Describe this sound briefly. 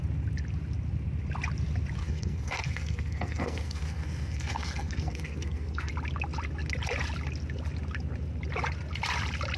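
Hands and fish splashing and sloshing in shallow muddy water as fish are grabbed by hand. The splashes are short and irregular, a dozen or so, over a steady low hum.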